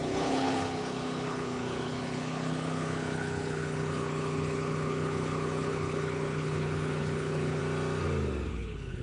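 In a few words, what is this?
boat engine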